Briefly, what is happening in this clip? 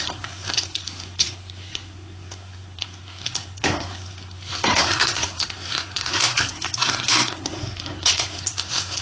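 Thin plastic food bag crinkling and rustling in irregular bursts as it is handled and filled with raw meat mixture, over a faint steady low hum.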